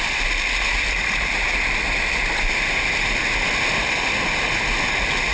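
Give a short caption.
Water rushing steadily past a surfboard as it glides along a wave, heard from a camera mounted on the board, with a low rumble underneath.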